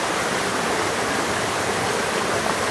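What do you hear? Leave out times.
Small waterfall in a mountain stream, water spilling over boulders into a shallow pool: a steady rushing and splashing that holds an even level throughout.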